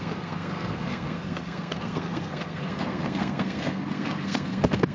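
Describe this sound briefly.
A boat's outboard motor runs with a steady low hum.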